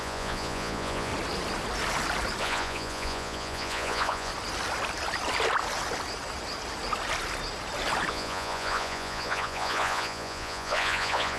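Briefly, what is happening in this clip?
Ocean surf breaking against rocks.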